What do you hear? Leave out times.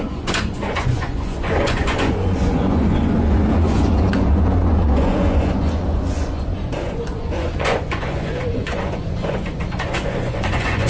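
Hands handling and pressing insulating tape on a TV's T-con board and flat cable: scattered small clicks and rustles, over a steady low hum.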